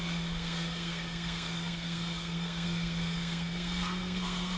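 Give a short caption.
Jet ski engine running at a steady cruising speed over a rush of water spray and wind.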